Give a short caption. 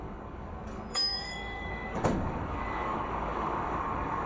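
Traction motors and gearing of a Tokyu 8500 series electric train running, a steady drone of several tones.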